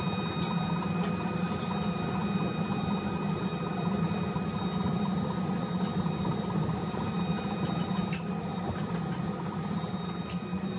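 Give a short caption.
Steady hum of workshop machinery running.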